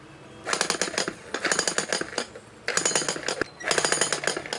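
DYK 16 kg, 2300 W electric demolition hammer driving its chisel bit into a stone block: its rapid blows come in four bursts of just under a second each, starting about a second in.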